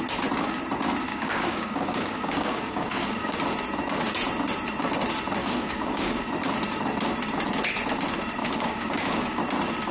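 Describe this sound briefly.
Potter's wheel spinning while wet clay is shaped on it by hand.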